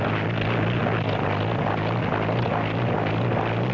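Early helicopter's engine and rotor running steadily: a continuous low drone with a rapid flutter.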